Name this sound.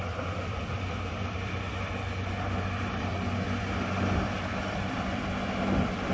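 reversing alarm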